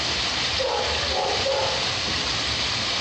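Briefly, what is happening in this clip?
Chicken drumsticks and thighs frying in a pot on high heat, a steady sizzle as they brown.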